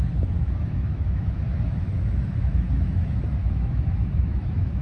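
Wind buffeting the microphone: a steady low rumble that wavers in strength.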